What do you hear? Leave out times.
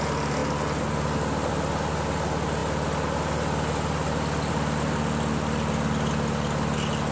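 Honda GCV160 single-cylinder mower engine on a Harmony II HRZ216 running at a steady, even speed with no surging, now that its carburetor has been cleaned.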